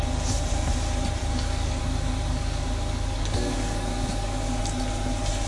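A steady low machine hum with a few fixed tones, whose low part shifts in pitch about three and a half seconds in.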